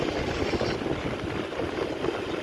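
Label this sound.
scooter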